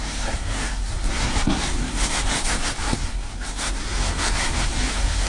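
Rubbing and scraping handling noises with a couple of sharp knocks, as whiteboard markers are picked up and handled. A low hum runs underneath.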